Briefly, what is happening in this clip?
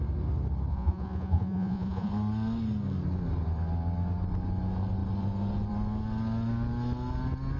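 Aprilia RS SP motorcycle's two-stroke engine heard from the bike itself, pulling hard up through the gears.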